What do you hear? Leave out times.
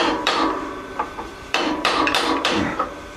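Hammer blows on the worm shaft of a Harbor Freight horizontal metal bandsaw's gearbox, knocking the stuck shaft and its pressed-on bearings out of the housing. Metal rings with each blow.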